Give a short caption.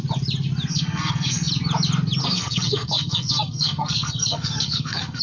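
Hen clucking in short calls while her chicks peep rapidly and continuously in high notes, over a low steady hum.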